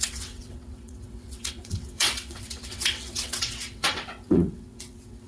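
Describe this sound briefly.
Corrugated plastic wire loom and a bundled engine wiring harness being handled and pulled back along the wires: scattered crinkles, rustles and clicks.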